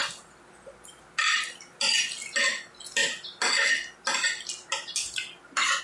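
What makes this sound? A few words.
cutlery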